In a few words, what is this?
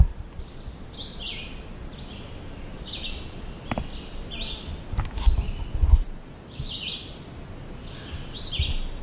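wild turkey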